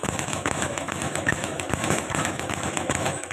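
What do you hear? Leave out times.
Speed bag being punched continuously: a rapid, unbroken rattle of sharp taps as the bag is hit and rebounds off its round platform.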